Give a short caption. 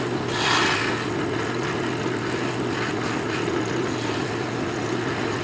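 Craftsman 12-inch wood lathe running while a hand-held turning tool cuts the spinning pipe-mouthpiece blank.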